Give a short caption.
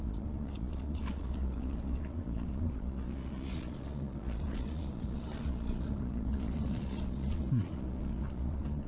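A man chewing a mouthful of toasted sub sandwich over a steady low hum in a car's cabin.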